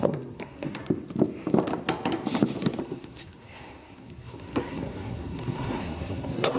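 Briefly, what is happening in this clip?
Steel tie-down chain and a ratchet load binder being worked by hand.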